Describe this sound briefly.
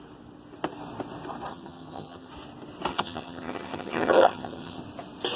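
Hard plastic casing and water tank of a small portable dehumidifier being handled: a few sharp clicks and knocks.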